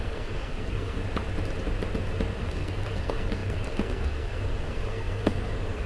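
Computer keyboard typing: a quick run of keystrokes from about one to four seconds in, and one more click near the end, over a steady background hiss and hum.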